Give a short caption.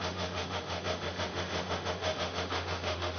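Petřín funicular's haul cable running over its track pulleys.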